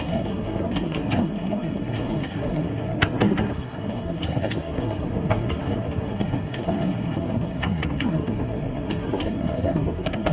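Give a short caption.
Small narrow-gauge 0-6-0 well tank steam locomotive running along the line, heard from its front end: a steady rumble and rattle, with sharp clicks as the wheels run over the track.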